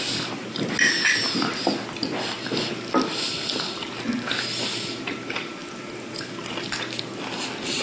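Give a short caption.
Fork clinking and scraping on a china dinner plate: a few sharp separate clicks.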